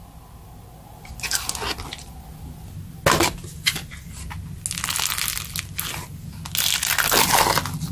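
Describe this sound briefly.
Slime being handled and mixed with small foam beads: irregular crunching and crackling, with sharp clicks scattered through it.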